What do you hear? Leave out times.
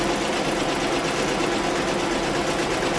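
A 16mm film projector runs with a steady mechanical clatter.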